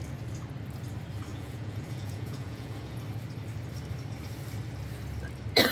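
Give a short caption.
Engine oil pouring from a 2023 Chevy Trailblazer's drain hole onto a splash pad of furnace-filter-like material in a drain pan, a steady low sound.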